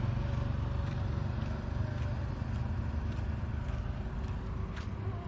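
Steady road traffic noise with the small engine of a three-wheeled auto-rickshaw running as it drives away ahead, slowly getting quieter. Faint light clicks about once a second.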